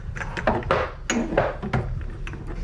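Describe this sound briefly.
Spice jars clinking and knocking against one another as they are shuffled around in a drawer: a dozen or so irregular sharp clicks.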